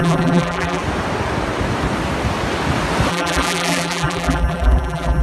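Ocean surf washing in at the shoreline, with wind buffeting the microphone in gusts.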